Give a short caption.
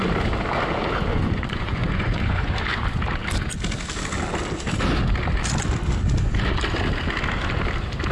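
Wind buffeting the microphone and tyres rolling over a dirt trail as an e-mountain bike descends, with scattered knocks and rattles from the rough ground.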